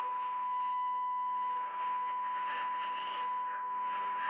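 Shortwave AM broadcast from Radio Cultura Ondas, Manaus, received on 4845 kHz by a Sony ICF-2001D receiver. A steady high-pitched whistle runs over weak, noisy programme audio and static.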